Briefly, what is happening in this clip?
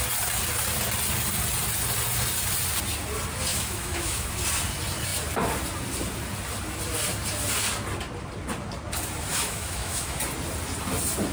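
Pressure washer jetting water onto a car's painted body: a steady hiss of spray over the low hum of the pump motor.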